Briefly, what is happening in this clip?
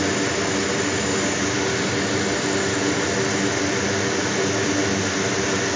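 Hot air rework station blowing a steady hiss of air onto a fuse to reflow its solder.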